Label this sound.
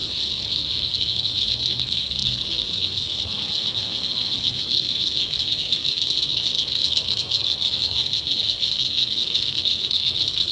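insects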